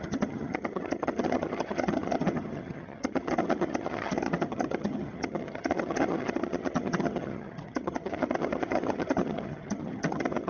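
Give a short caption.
Fireworks display at full tilt.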